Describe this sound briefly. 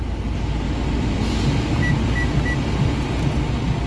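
Car heater/air-conditioning blower fan running.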